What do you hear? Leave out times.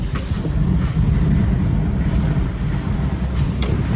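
Tower of stacked matchsticks burning, the match heads flaring in a chain with a loud, steady rush of flame and a few sharp crackles.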